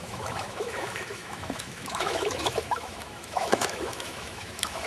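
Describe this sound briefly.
Rushing, splashing water coming in uneven surges, with sharp splashes.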